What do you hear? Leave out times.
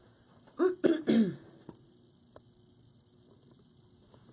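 Camera being lifted and repositioned: handling knocks and faint clicks over a steady low hum.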